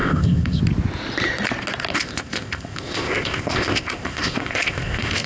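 Handling noise from the recording device being fumbled and moved: irregular crackling and rustling clicks.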